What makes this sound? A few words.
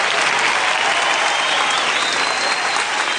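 crowd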